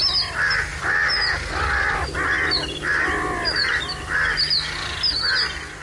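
A crow cawing over and over, about two caws a second, with short high chirps from small birds among the caws.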